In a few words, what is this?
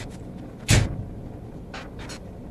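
room tone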